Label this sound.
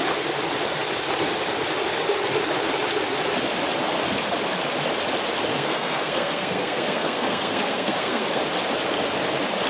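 stream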